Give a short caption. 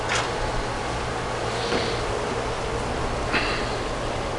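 Steady outdoor background noise with wind on the microphone and a low hum.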